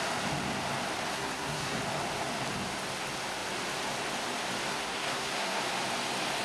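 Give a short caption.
Heavy rain pouring steadily onto wet ground, an even hiss of the downpour.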